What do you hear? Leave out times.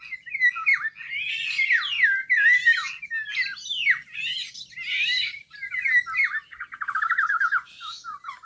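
Birds calling without pause: a dense, overlapping run of harsh squawks and chirps.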